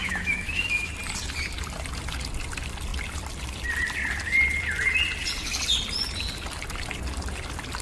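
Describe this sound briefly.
A thin stream of water pours from a miniature water pump's pipe into a small toy pond, running steadily.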